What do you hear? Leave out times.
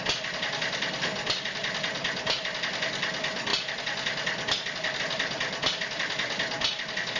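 Home-built single-valve engine running steadily on the bench, a continuous mechanical clatter with sharp clicks recurring throughout. Its spark-saver ignition has it firing on nearly every ignition.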